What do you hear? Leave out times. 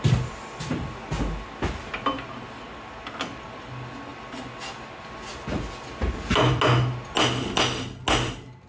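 Brass hammer striking at a small engine's flywheel, with a bar wedged under it, to shock the flywheel loose from the crankshaft. A few light taps come first.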